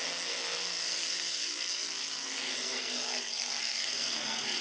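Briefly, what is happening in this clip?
Loud open-exhaust drag racing engines at high revs as a vintage front-engine dragster does a tyre-smoking burnout beside a hot rod.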